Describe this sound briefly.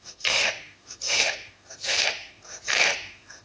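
Sausages being cut into pieces.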